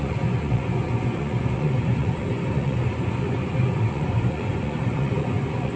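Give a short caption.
A car's engine and road noise heard from inside the cabin while driving: a steady low rumble.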